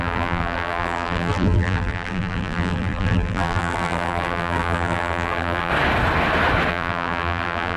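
Steady rushing noise of a fat bike's wide knobby tyres rolling over snow-covered lake ice. It thins for a moment about one and a half seconds in, then returns.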